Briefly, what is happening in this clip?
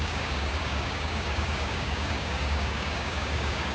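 Steady rain falling on a tin roof, an even hiss with a low rumble underneath.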